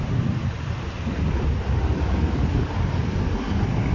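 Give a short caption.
Wind rumbling on the microphone of a rider moving along a city road, over steady traffic noise.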